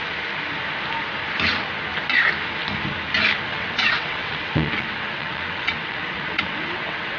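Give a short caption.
Metal spatula scraping and stirring in a wok over a steady sizzle, the stir-fry cooking in a little water.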